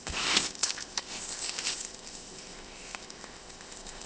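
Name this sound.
campfire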